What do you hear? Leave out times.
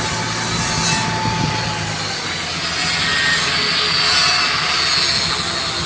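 Kato SR-250SP-V rough-terrain crane running on a test after a new starter and battery relay were fitted: a steady low engine hum under a high whine that drifts slowly up and down in pitch.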